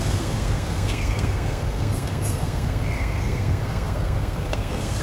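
Forest ambience: a steady low background rumble with a few faint, short high chirps, about a second and three seconds in.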